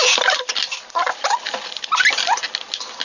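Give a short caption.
Cardboard box and plastic packaging being handled as a GoPro Hero6 Black is worked out of its plastic mount: rustling, scraping and small squeaky clicks.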